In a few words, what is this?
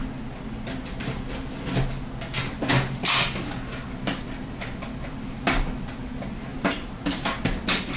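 box cutter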